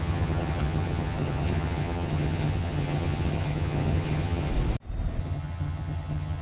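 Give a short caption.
Cars driving slowly past, a steady low rumble of engines and traffic.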